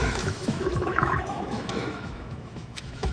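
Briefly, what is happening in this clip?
Toilet flushing.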